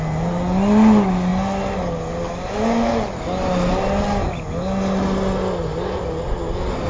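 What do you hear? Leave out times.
Radio-controlled aerobatic model airplane's motor and propeller.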